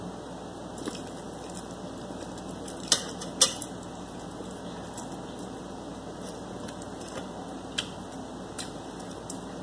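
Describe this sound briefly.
A person eating: chewing with scattered crunchy bites of breaded fried chicken and short sharp clicks.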